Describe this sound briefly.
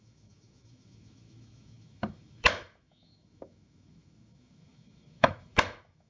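A carving gouge is struck on its handle, driving it straight down into the wood to set in the curved cuts.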